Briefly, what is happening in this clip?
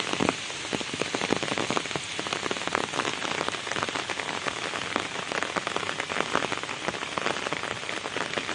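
Steady rain pattering on an open umbrella overhead, a dense stream of close drop-ticks over the wider hiss of rain falling on the wet road and vegetation around.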